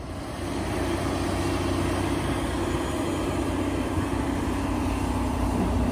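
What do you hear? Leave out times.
Heavy farm machinery engines running steadily during silage harvest.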